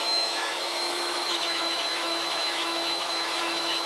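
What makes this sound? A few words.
CNC router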